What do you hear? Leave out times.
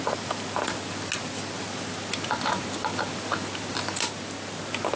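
Side cutters clicking and snipping as they pick at the heat shrink sleeve and cement around the base of a glass LED filament lamp: scattered small sharp clicks.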